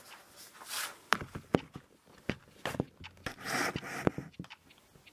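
Kraft paper coffee-bean bag being handled close up: papery rustling and crinkling with several sharp clicks and taps.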